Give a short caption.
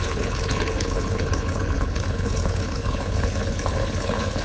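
Boiling water being poured into a pressure cooker of bubbling tomato sauce and meat.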